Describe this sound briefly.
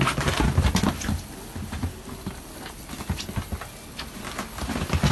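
Kittens scampering and wrestling on a sheet-covered mattress.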